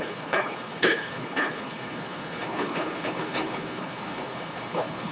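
Halved cherry tomatoes dropped by hand into a hot metal frying pan: four sharp knocks, each with a brief metallic ring, in the first two seconds, then softer sizzling and small clatter as they settle to brown, over a steady hiss.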